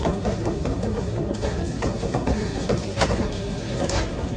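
Steady loud rumble with irregular clattering clicks throughout.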